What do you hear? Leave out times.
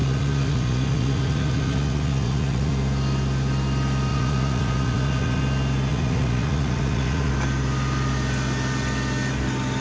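Kubota compact tractor's diesel engine running at a steady speed while the front loader works, with a low rumble that swells and drops a few times.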